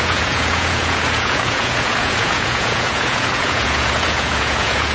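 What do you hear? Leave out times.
Steady rain falling, an even hiss.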